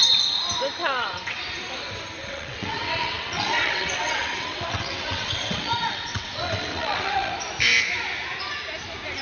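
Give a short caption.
Basketball game in a large echoing gym: sneakers squeaking on the hardwood court.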